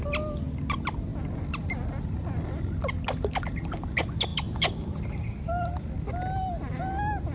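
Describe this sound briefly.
Baby macaques crying.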